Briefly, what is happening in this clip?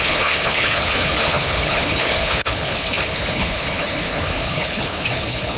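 Raw ground beef sizzling in hot olive oil as it browns, stirred and broken up with a wooden spoon.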